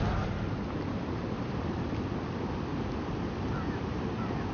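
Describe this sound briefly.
A vehicle's engine hums steadily as it drives in the rain.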